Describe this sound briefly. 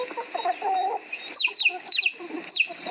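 Chickens clucking and calling.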